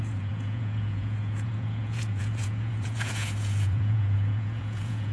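A steady low hum of outdoor background noise. About three seconds in come a few soft scuffs and a brief rustle as a disc golf drive is thrown from a concrete tee pad.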